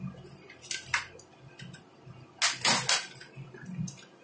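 Homemade airsoft rifle body handled, with parts knocking and clicking against it: two light clicks about a second in, then a louder quick cluster of about four sharp knocks around three seconds in.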